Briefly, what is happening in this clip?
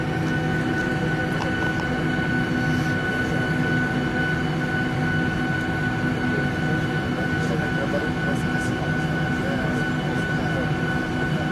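Boeing 737-800's CFM56 jet engines heard from inside the cabin as the airliner rolls on the ground.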